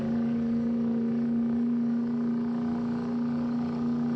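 Street-class diesel pickup truck engine held wide open under heavy load as it drags a weight-transfer sled, running loud at a steady high pitch.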